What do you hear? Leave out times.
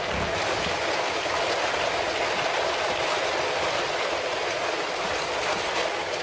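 A long Lego City passenger train with many wagons rolls along plastic Lego track, its plastic wheels running on the rails with a steady rushing clatter.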